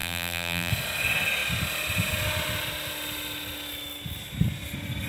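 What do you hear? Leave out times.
Radio-controlled model helicopter (LaHeli Sniper) in flight, its rotor and drive giving a high whine whose pitch keeps rising and falling as it manoeuvres.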